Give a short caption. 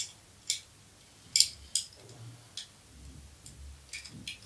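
Scattered sharp plastic clicks and taps as a cable connector is handled and pushed into the extruder stepper motor's socket on an Ender 3 Pro 3D printer.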